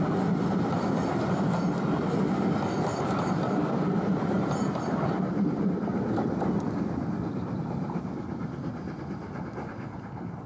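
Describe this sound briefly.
Steam locomotive hauling a train of coaches past at speed, its exhaust beating rapidly and steadily as it approaches.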